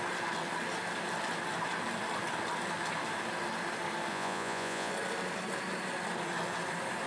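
Hand-held immersion blender running steadily, puréeing a sauce in a stainless steel saucepan.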